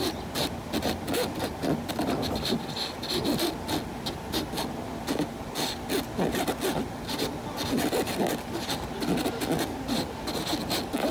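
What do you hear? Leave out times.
A pen scratching and rubbing over a lampshade in short, irregular strokes.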